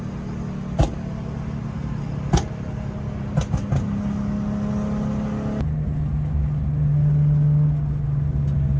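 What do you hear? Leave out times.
Hyundai Genesis Coupe's 3.8-litre V6 heard from inside the cabin while accelerating on the highway.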